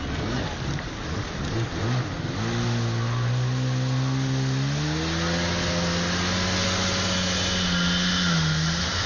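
Yamaha jet ski engine pulling away from a standstill: it revs up in two steps, about two seconds in and again a little past halfway, then holds a steady high pitch at speed with a brief dip near the end. A rushing noise of water and wind runs underneath.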